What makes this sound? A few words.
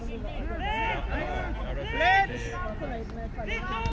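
voices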